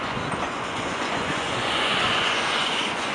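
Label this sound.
traffic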